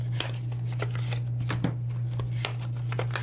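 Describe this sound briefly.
Sped-up handling of photocards and their plastic sleeves and paper packs: a quick run of clicks, snaps and rustles of card and plastic, over a steady low hum.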